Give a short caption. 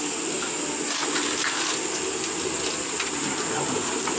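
Insects droning steadily at a high pitch.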